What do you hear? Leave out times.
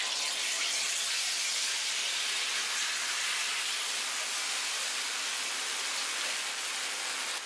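Takoyaki batter sizzling in a hot, oiled iron takoyaki pan.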